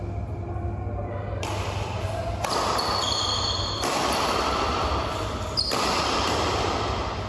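Badminton rally on an indoor court: racket strikes on the shuttlecock every one to two seconds, each trailed by a wash of echo in a large hall, with thin high squeaks of shoes on the court floor.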